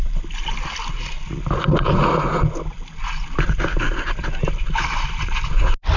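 Sea water sloshing and gurgling against the hull of a wooden outrigger fishing boat, with wind on the microphone. There are a couple of sharp knocks about two seconds in.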